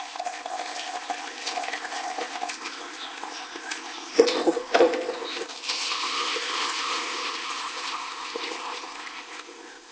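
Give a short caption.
Medlar juice running and dripping through a cloth strainer bag into a basin, pouring more heavily at times.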